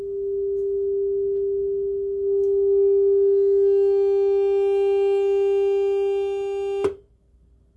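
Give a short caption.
Steady sine-wave test tone from a bench signal generator, played through the Marantz 2238B receiver under test.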